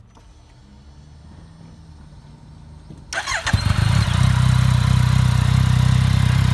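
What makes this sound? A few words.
motorcycle engine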